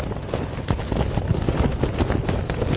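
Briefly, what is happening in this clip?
Pumori tent's flysheet flapping and snapping in strong wind gusts, a rapid crackle of sharp cracks over a low rumble of wind, with the storm bending the tent and its poles.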